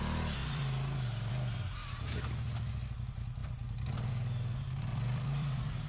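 Side-by-side UTV engine revving up and down in repeated surges, with a few sharp knocks and clatters.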